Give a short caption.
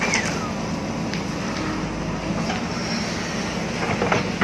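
JCB backhoe loader's diesel engine running steadily under load while the backhoe bucket digs into soil and stones.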